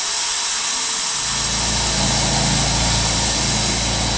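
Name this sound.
rushing noise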